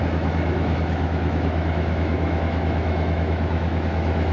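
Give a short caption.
GMU-15 diesel-electric locomotive heard from inside its cab, its engine pulling steadily under load as the train climbs a grade: a loud, constant low drone with steady rail noise over it.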